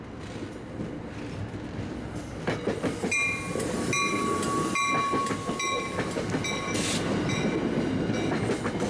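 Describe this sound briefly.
New Jersey Transit passenger train approaching and passing close by.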